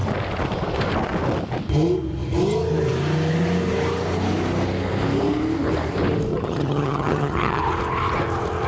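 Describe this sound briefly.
Ford SN95 Mustang drift car's engine at high revs, its pitch climbing and dropping with the throttle.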